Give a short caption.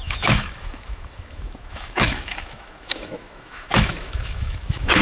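Axe chopping into a dry, dead tree stump.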